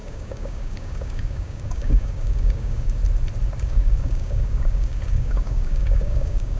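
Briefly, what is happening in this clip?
Underwater rumble of water moving around a submerged camera, with scattered faint clicks.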